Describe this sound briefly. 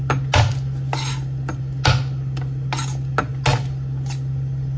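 Kitchen knife tapping and cutting on a wooden chopping board while garlic cloves are trimmed and peeled.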